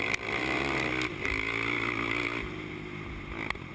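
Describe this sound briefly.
Honda TRX450R quad's single-cylinder four-stroke engine, heard from on board, revving hard and backing off over and over as it is ridden flat out around a dirt motocross track. The run is broken by a few short lifts of the throttle, with rattling from the machine over the rough ground.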